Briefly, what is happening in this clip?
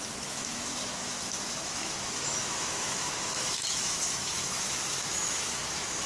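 MTA transit bus driving slowly past on wet pavement.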